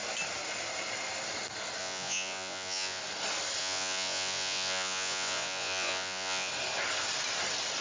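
Vegetables sizzling in oil and coconut milk in an open stainless-steel pressure cooker, half-cooked, stirred with a steel slotted ladle that scrapes and clinks against the pot several times over a steady sizzle.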